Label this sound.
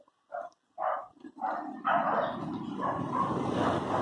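dog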